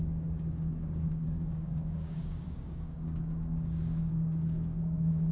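Cable car cabin travelling along its cable: a steady low hum over a rumble, with two faint hissing swells a couple of seconds apart.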